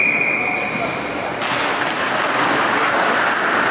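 Ice hockey game in an echoing arena: a single high whistle held for over a second, then a sharp crack of a stick on the puck about one and a half seconds in, followed by the rising voices of spectators.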